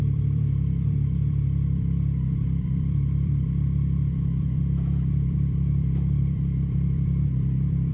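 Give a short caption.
A 2015 Yamaha MT-09's 847 cc inline three-cylinder engine idling steadily through a full Akrapovic exhaust system with the baffle removed.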